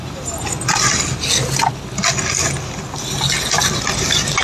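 Small hand hoe chopping and scraping into dry soil: faint, irregular crunchy strokes, the sharpest about a second in.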